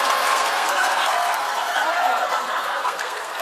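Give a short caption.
Studio audience laughing and clapping.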